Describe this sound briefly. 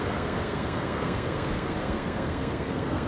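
Ocean surf breaking and washing up the sand at the water's edge, with wind buffeting the microphone.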